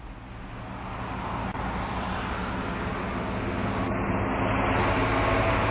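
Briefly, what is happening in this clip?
Road traffic: a motor vehicle passes.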